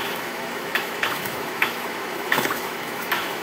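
Great Choice pet water fountain running: water trickling into the bowl, with irregular small drips and splashes every half second or so over a faint steady hiss.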